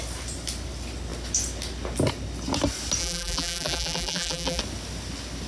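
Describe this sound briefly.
Conch fritter batter frying in hot oil in a pan.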